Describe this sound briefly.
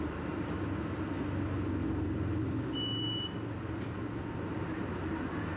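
Irizar ie tram battery-electric bus standing still, its on-board systems giving a steady hum.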